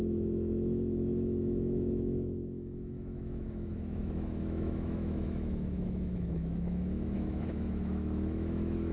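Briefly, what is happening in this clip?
Onboard sound of a Polaris RZR side-by-side's engine running under way on the trail, its pitch rising and falling with the throttle.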